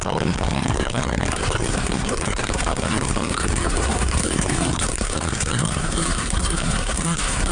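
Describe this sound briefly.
Multirotor drone's motors and propellers humming loudly and steadily.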